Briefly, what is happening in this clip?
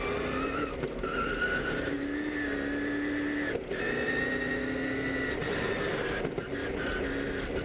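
Rally car engine heard from inside the cockpit at stage pace, its pitch rising and falling repeatedly as it revs up and drops through gear changes, over a steady rumble of tyres on gravel, with occasional sharp knocks.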